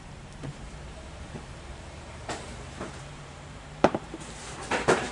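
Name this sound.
clicks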